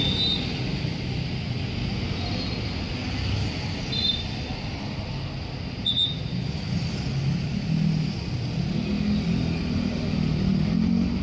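Road traffic passing close by: motorcycle and car engines with tyre noise, the engine sound growing louder in the last few seconds as vehicles pass. A few brief high squeaks come through, the loudest about five and a half seconds in.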